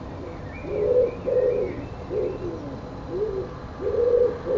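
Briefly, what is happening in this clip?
A pigeon cooing outdoors: two phrases of several low coos each, with the faint chirps of a small bird over the first phrase.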